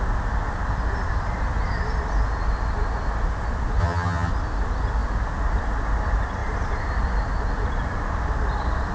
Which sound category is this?
Soundscapes > Nature